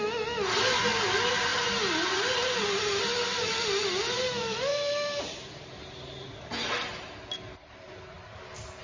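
Electric hydraulic pump whining under load while the HPR20-CP1500 collet-type tube puller draws a tube stub from a heat-exchanger tube sheet. The pitch wavers and a rushing hiss joins about half a second in. Both cut off abruptly about five and a half seconds in, followed by a couple of short sharp clicks.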